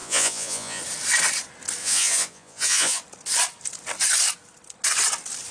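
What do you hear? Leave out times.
Mason's trowel scraping and packing wet cement into a hole in a foundation wall: a run of irregular rasping strokes with short pauses between them.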